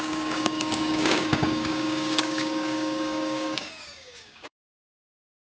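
Pantum M6507NW laser all-in-one printer running as it prints a page: a steady mechanical hum with a few clicks, which stops about three and a half seconds in.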